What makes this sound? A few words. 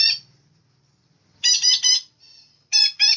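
parrot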